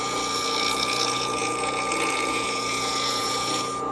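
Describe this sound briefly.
Old cast-iron bench grinder reaching full speed and running with a steady whine.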